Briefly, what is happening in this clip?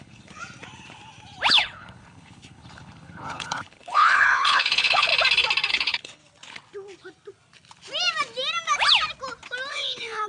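Young children shouting and squealing at play, with a few sharp high shrieks.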